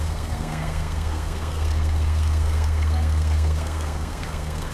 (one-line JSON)
{"title": "Peachtree Dunwoody Rd, Atlanta, GA, USA - Little Nancy Creek", "date": "2021-02-21 16:30:00", "description": "A recording made along Little Nancy Creek. The trickling of water is the predominant sound, but children in the background are still quite audible. There are birds and other environmental sounds interspersed throughout the recording. A dried leaf can be heard rustling in close proximity to the left microphone at the end of the recording. This recording was made using the \"tree ears\" strategy, whereby the microphones were mounted on each side of a medium-sized tree. The result is a large stereo separation.\n[Tascam Dr-100mkiii & Primo EM272 omni mics)", "latitude": "33.86", "longitude": "-84.36", "altitude": "277", "timezone": "America/New_York"}